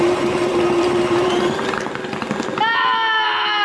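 Electric mixer running, beating banana bread batter: a steady motor hum with a fast rattle from the beaters. Near the end a child lets out a high, drawn-out vocal sound over it.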